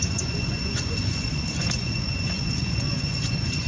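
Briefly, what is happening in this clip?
Steady insect drone, a high, even tone running throughout, over a low rumble of outdoor background noise, with a few scattered faint clicks.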